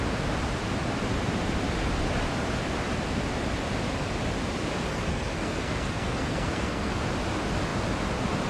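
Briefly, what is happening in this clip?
Brandywine Falls' 70-metre waterfall: a steady, even rush of falling water.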